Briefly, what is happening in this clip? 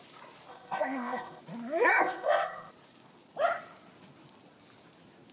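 Dogs barking and yipping in play.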